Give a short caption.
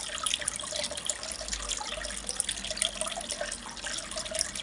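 Aquarium water trickling and bubbling steadily, with many small drips and pops.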